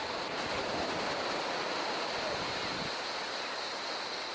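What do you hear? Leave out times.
Small waves breaking and washing up a sandy beach.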